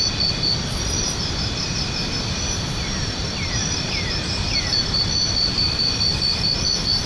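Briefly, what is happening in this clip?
Forest insect chorus.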